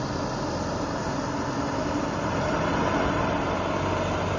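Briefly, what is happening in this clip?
Explorer 24 hovercraft running steadily at low speed, its engine and fans making a constant rushing drone.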